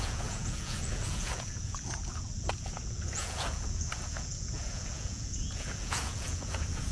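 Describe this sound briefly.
Footsteps through pasture grass, with scattered short rustles and clicks, over a steady high-pitched hiss and a low rumble.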